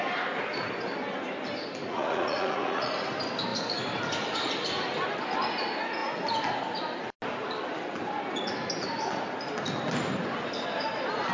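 Basketball being bounced on a hardwood gym floor during play, over a steady bed of crowd voices echoing in the gym. The sound drops out completely for an instant a little past halfway.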